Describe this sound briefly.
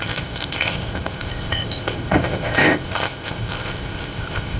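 Glossy slime being peeled out of a tray and squeezed by hand, giving irregular sticky pops, clicks and crackles.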